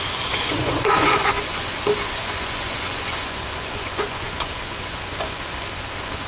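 A sharp click about half a second in, followed by a short cluster of smaller clicks and a few faint ticks later, over a steady hiss.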